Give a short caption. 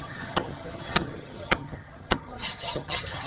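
A heavy curved knife chopping into a whole barracuda on a wooden cutting board.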